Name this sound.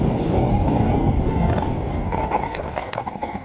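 mountain bike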